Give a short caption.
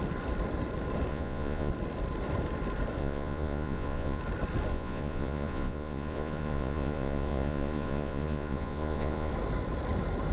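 Steady rush of wind buffeting the camera microphone, with tyre and road noise, on a road bike descending fast; a faint steady whine runs underneath.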